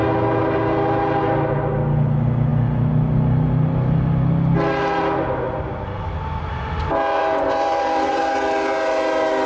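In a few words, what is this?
train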